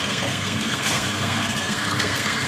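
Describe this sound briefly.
Soy milk pouring and splashing steadily as it drains from the motor-driven cloth filter of an automatic tofu sieve into a tub, over a steady low hum from the electric drive motor.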